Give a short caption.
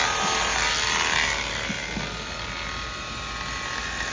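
Premier One electric sheep clippers buzzing steadily as they cut through a ram's fleece, the sound dipping and swelling as the blades bite into the wool and ease off.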